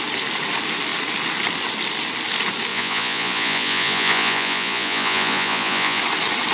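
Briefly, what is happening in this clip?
Water jets of a dancing floor fountain spraying up and splashing back onto the paving: a steady rush of falling water.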